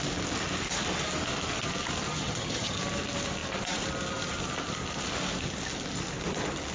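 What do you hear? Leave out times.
Wood fire crackling and popping on an open hearth, with a few louder pops and knocks as the burning wood is stirred with fire tongs.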